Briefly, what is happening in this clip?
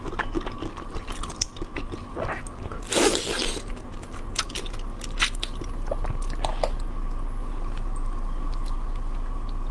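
Close-miked crunching and crackling of shrimp shells as marinated shrimp are peeled by hand and bitten, mixed with chewing.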